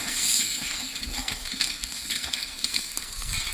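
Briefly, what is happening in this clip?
Mountain bike riding down a dirt forest trail.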